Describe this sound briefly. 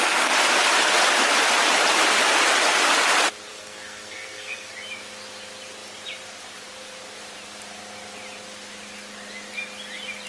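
Small forest stream rushing over rocks, a loud, steady rush of water.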